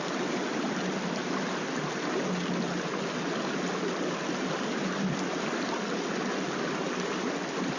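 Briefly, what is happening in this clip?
A shallow trout stream rushing over riffles: a steady, even rush of water.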